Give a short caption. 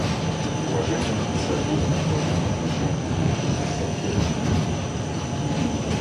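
A street tram rolling along its rails, heard on board.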